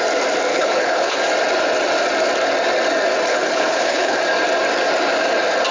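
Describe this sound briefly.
Steady roar of a commercial gas wok range, with a metal ladle and spatula scraping and clattering in a wok as food is stirred.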